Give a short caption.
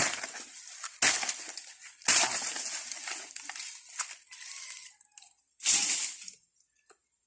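Bolo (machete) chopping into the green stalk of a saba banana bunch.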